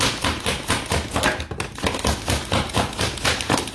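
A tarot deck being shuffled by hand, the cards clicking and slapping against each other in a quick, fairly even run of about four to five clicks a second, while the reader draws a clarifying card.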